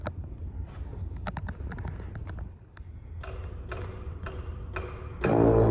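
Sharp clicks and ticks, settling into a regular tick about twice a second; then, about a second before the end, a didgeridoo drone starts abruptly, low and steady with strong overtones, echoing in a large hall.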